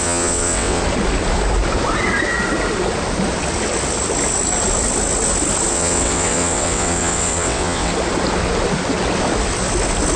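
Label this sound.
crickets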